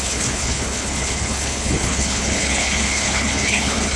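Truck engine running steadily, heard from the open back of the truck as it drives through deep floodwater, with a steady rush of noise.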